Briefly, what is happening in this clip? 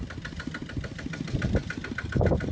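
Two-wheel walking tractor's single-cylinder diesel engine running under load, loud and close, with a fast, even pulse.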